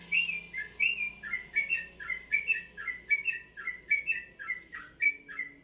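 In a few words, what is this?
bulbul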